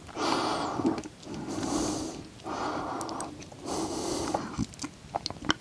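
A man breathing in and out through the nose close to the microphone, soft and regular, about once a second. A few faint ticks come near the end.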